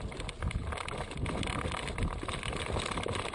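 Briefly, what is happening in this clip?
2004 Honda CRF450R's single-cylinder four-stroke engine running under the rider, heard from a helmet camera.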